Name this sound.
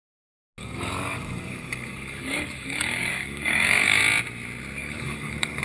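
car engine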